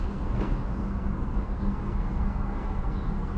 A Train Arrives at Great Malvern Station.
A small event. An announcement, a train arrives and a few people leave.
MixPre 6 II with 2 Sennheiser MKH 8020s on the surface of the platform